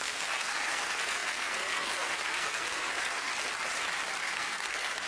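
Studio audience applauding. It starts all at once and holds steady.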